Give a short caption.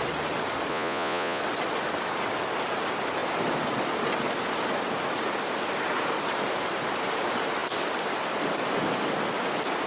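Gentle rain falling steadily: an even hiss of rainfall, with now and then a single drop ticking sharply above it.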